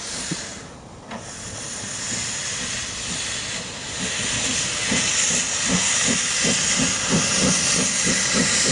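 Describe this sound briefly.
Robert Stephenson & Hawthorns 0-6-0ST saddle-tank steam locomotive working past under steam.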